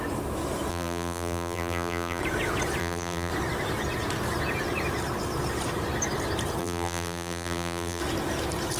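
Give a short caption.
Riverbank ambience: a steady low hum under an even hiss, with small birds chirping and trilling now and then.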